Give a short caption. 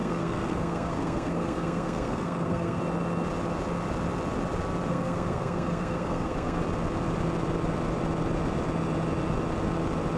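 Electric motor and propeller of a Skywalker FPV model plane droning at one steady pitch in cruise, with an even rush of airflow, heard through the camera mounted on the plane.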